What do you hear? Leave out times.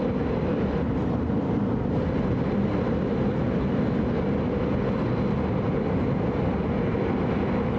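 Steady running noise of an E5 series Shinkansen train, heard from inside the passenger car: an even rushing sound with a faint steady hum.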